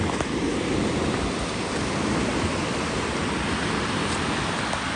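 River water rushing steadily, an even hiss without pitch or rhythm.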